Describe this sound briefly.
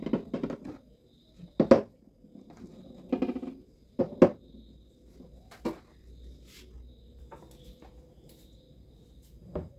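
Irregular knocks and clicks of eggs and hands against a plastic cooler box, some coming in quick clusters, over a faint steady hum.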